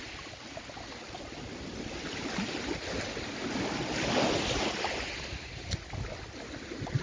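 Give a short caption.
Small waves washing up and drawing back over a gravelly shore in shallow water.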